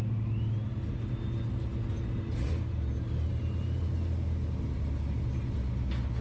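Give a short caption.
A car engine idling steadily and loudly, with a few sharp clicks scattered through.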